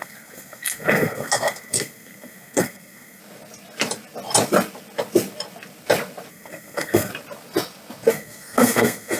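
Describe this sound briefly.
Refrigerant gauge hose being connected by hand to an air conditioner's low-pressure service port: irregular clicks, taps and rubbing as the brass flare fitting is threaded on among the copper tubes and rubber hoses.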